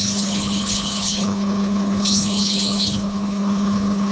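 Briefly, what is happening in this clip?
Electric motor of a water-fed opal-grinding machine humming steadily.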